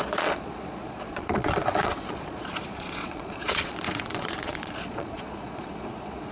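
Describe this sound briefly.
Cardboard toy box and its clear plastic blister tray being handled: scattered taps, scrapes and rustles as the box is turned over and opened and the tray and paper leaflet are slid out.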